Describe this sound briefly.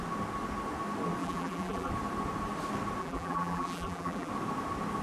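Steady mechanical hum and hiss with a constant high-pitched whine, the room's background noise. A few faint short squeaks of a marker writing on a whiteboard are heard over it.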